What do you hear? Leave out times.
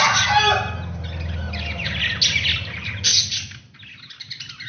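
Caged budgerigars chirping and chattering, a steady run of short high chirps.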